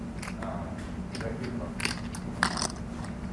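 Poker chips clicking against each other, a few short sharp clicks spread irregularly, as a hand handles a chip stack, over a low steady hum.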